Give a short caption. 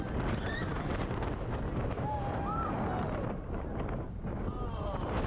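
Roller coaster ride in motion on an Intamin hydraulic launch coaster: loud, steady wind noise on the microphone over the train's running. Riders let out long screams again and again.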